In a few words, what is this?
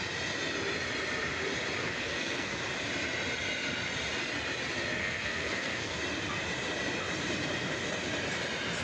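freight train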